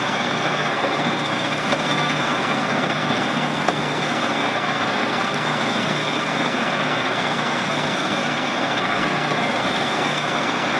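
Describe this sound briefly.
Shopsmith running as a lathe, its motor and drive turning steadily at speed with a steady high whine, while a rag loaded with metal polish is held against the spinning stainless steel tube.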